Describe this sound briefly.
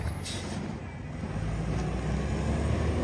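Natural-gas-powered automated side-loader garbage truck at the curb.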